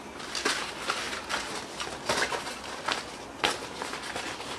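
A nylon cloth rod sleeve rustling as it is handled and a rod section is drawn out of it: a run of irregular short scuffs and rustles.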